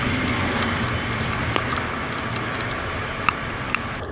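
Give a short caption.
KiwiRail freight train of container and tank wagons rolling past, its steady rumble slowly fading as the last wagons go by. There are four sharp clicks along the way.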